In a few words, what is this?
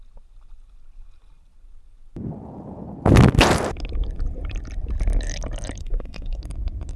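water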